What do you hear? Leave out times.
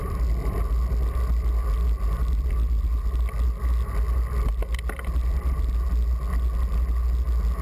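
Steady, heavy low rumble of wind buffeting an action camera's microphone on a moving road bike, with a few faint clicks.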